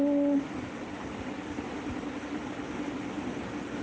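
A woman's voice drawing out the end of "thank you" into a steady hummed note for about half a second, followed by quiet room noise with a faint steady hum.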